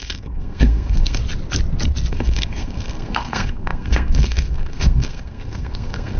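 Clear slime being squeezed and kneaded by hand, giving a quick run of sticky clicks and pops.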